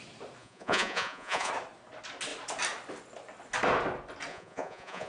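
A door opening: a run of clicks, knocks and rattles from the latch and handle. The loudest knocks come about one second and about four seconds in.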